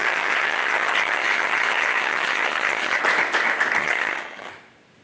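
Audience applauding: many hands clapping together, loud and steady, then dying away about four and a half seconds in.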